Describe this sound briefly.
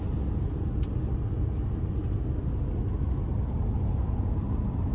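Steady low rumble of a car in motion, engine and road noise.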